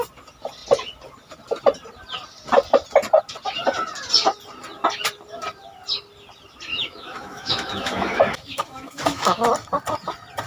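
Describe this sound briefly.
Chickens clucking while they peck at feed in a plastic feeder tray. Their calls are mixed with many short, sharp clicks of beaks striking the plastic.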